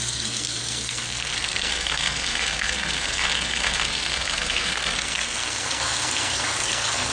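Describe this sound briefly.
Bathtub tap running steadily into the tub, water splashing over a hand held under the stream.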